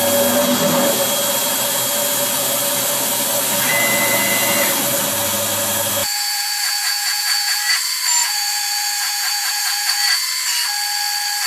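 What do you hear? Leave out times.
Tormach PCNC 770 CNC mill's spindle running steadily while its cutter bores holes through a carbon fiber sheet into the sacrificial plate.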